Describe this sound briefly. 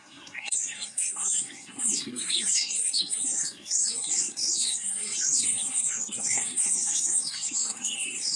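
Many small songbirds chirping and twittering without a break, a dense chatter of short high notes, with a faint low rumble swelling now and then underneath.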